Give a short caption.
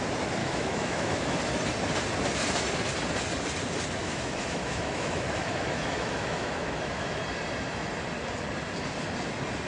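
Freight train of CSX open-top hopper cars rolling past at close range: a loud, steady rumble and clatter of steel wheels on the rails.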